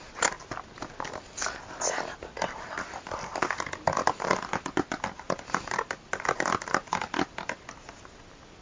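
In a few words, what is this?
whispering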